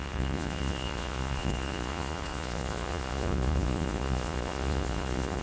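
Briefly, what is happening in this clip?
Heavy rain pattering on a truck cab and a camera mounted outside it, over the low rumble of the diesel truck reversing.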